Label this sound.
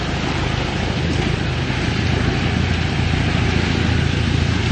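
engine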